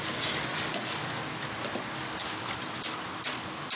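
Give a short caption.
Banana fritters deep-frying in a large fryer of hot oil, a steady sizzling hiss.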